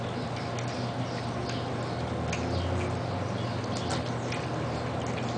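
Four-week-old Siberian husky puppies eating soft food from a metal pan: irregular wet clicks and smacks of several mouths lapping and chewing at once, over a steady low hum.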